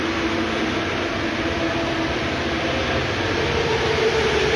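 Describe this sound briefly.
Motorcycle engine running with a steady drone.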